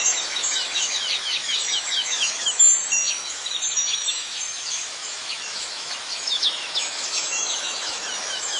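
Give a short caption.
Ambient soundtrack of high tinkling chimes and many quick chirps running without a break.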